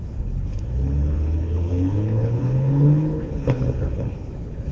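A motor vehicle's engine accelerating nearby, its pitch rising steadily for about two seconds and then fading away. A short sharp click comes near the end.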